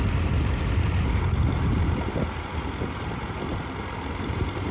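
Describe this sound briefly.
Ford 4000 tractor engine running at a steady low speed as the tractor moves slowly away.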